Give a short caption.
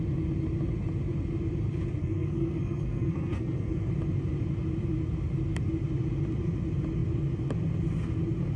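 Jet airliner cabin noise on final approach: a steady drone of the turbofan engines and rushing air, with a constant tone running through it.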